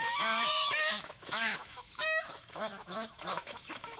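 Domestic white geese honking, a quick run of repeated calls that is loudest in the first second and a half, then further calls spaced out.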